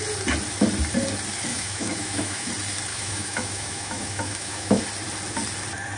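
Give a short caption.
Chopped garlic and ginger sizzling in oil in a non-stick pan, being sautéed to a light brown, while a spatula stirs it with repeated scrapes and taps against the pan.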